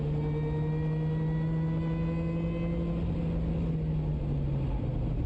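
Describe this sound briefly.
Supercharged Mazda Miata four-cylinder engine (Eaton MP62 blower) under hard track driving, revs climbing and falling several times.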